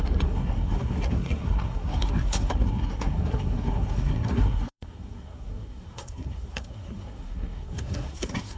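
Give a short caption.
Wind noise on the microphone with many scattered light ticks and clicks.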